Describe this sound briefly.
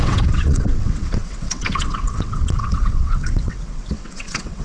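Canoe paddle stroking through lake water.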